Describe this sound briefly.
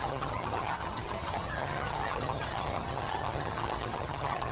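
Many horses walking on a paved street, their hooves clip-clopping in a dense, uneven patter of clicks, with a crowd chattering throughout.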